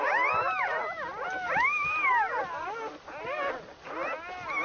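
A litter of newborn puppies crying, many thin high squeals and whines overlapping, each rising and falling in pitch.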